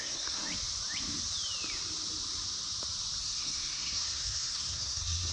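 Steady high-pitched drone of a Brood X periodical cicada chorus, with a few short falling chirps over it.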